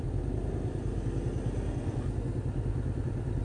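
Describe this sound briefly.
Honda CB500X parallel-twin engine running under way, with wind rushing over the helmet microphone.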